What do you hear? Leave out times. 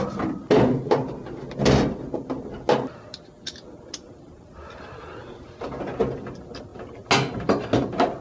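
Clicks, knocks and rattles of hands fitting a dryer's control-panel backing plate into place.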